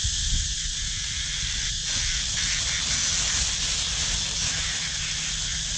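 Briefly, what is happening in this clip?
Steady high buzzing of cicadas in the trees.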